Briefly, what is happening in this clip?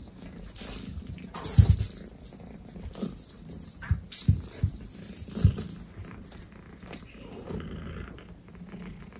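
Cat wand toy rattling and rustling as a Persian kitten bats at and chews it, with scattered soft scuffs and a few sharper knocks.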